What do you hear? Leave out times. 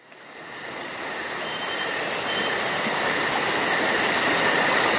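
Insect chorus fading in from silence and growing louder.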